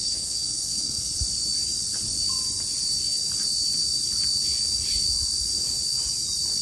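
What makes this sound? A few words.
insects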